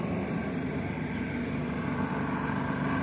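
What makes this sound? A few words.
engine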